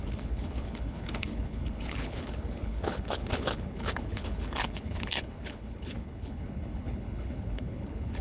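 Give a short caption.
A meerkat digging in sandy soil with its front claws.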